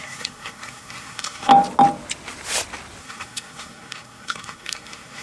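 People chewing ramen noodles, with small wet clicks throughout. About one and a half seconds in come two sharp clinks of tableware with a brief ring, the loudest sounds.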